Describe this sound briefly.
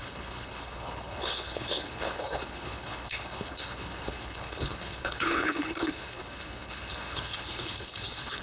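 Close-miked eating of spicy instant noodle soup with fried egg: chewing and slurping, with a few sharp clicks of a spoon or chopsticks against the bowl.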